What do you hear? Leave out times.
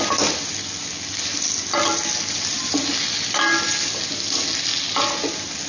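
A spatula stirring and tossing taro leaf pieces and onions frying in oil in a stainless steel kadai, over a steady sizzle.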